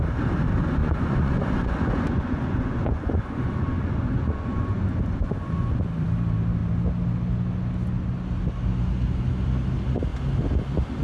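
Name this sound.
car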